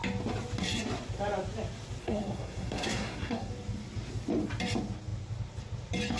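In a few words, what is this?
stirring pot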